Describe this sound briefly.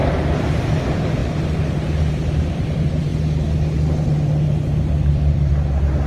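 Ocean surf breaking and washing up the beach.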